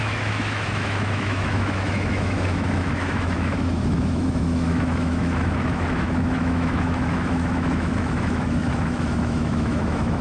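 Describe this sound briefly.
Motorcycle engine running steadily under way, over wind and road noise.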